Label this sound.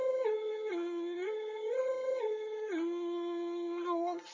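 humming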